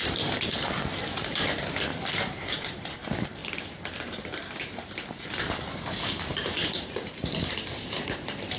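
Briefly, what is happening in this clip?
A group of cats eating dry food together: faint, irregular crunching and clicking of kibble being chewed.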